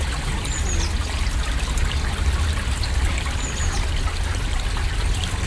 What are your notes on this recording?
kleine talidylle - plätschern der itter - vogel zwitschern - im hintergrund verkehr und flugzeuge, fussgänger gehen über holzbrücke, - soundmap nrw, project: social ambiences/ listen to the people - in & outdoor nearfield recordings